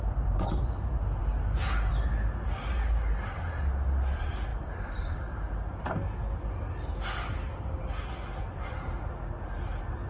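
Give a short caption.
Crows cawing in a series of short, separate calls over a low rumble.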